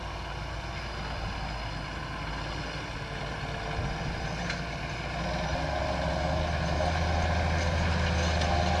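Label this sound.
tractor engine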